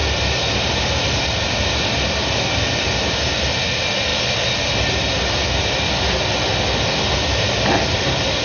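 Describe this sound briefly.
Steady roar of a gas-fired glassblowing furnace and glory hole.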